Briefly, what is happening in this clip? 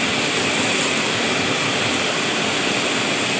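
Fire burning in a metal fire pit, giving off a few sharp crackles and pops.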